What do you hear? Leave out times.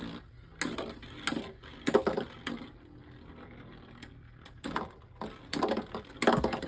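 Two spinning Beyblade tops in a clear plastic stadium, colliding and skittering: a run of sharp plastic clacks at irregular intervals, a few in quick clusters. One of them is Heat Pegasus, whose unpainted plastic wheel sets it bouncing around against a metal-wheeled opponent.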